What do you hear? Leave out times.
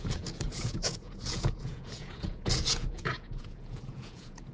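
A white cardboard box and the black fabric fanny pack inside it being handled: irregular rustling and scraping as the pack is pulled out and unfolded.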